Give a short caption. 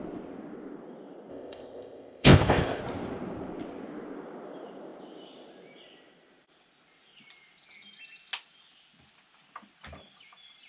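Three shots from a Browning Gold 10-gauge semi-automatic shotgun firing 3½-inch magnum slugs.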